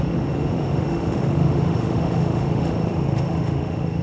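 Steady low engine drone, a little louder in the middle, with a few faint clicks over it.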